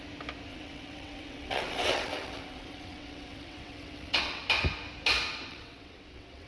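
Plastic engine-oil bottles being handled: a rustling scrape about one and a half seconds in, then three sharp plastic knocks in quick succession a little past the middle, over a steady low hum.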